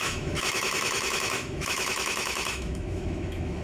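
Electric gel blaster (battery-powered hydrogel pistol) fired in full-auto bursts with no gel balls loaded: a rapid, even mechanical clatter of its motor-driven firing mechanism. Three bursts, the first ending just after the start, the other two about a second each, stopping a little before three seconds in.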